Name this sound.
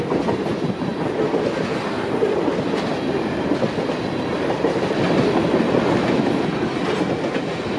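freight train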